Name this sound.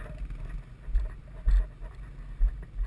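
footsteps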